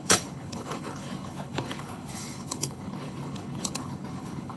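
A metal fork clicking lightly against a dinner plate a few times, the sharpest click about a third of a second in, with quiet chewing over a low steady hum.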